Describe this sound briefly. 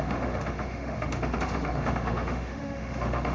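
Sumitomo SH130 hydraulic excavator moving on its tracks and swinging: its diesel engine runs steadily under load, with scattered sharp metallic clanks and rattles. The low engine drone dips briefly a few times.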